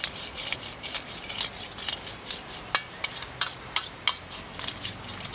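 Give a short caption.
A metal ladle scraping and clanking against a steel wok as mantis shrimp are stir-fried, over a steady hiss.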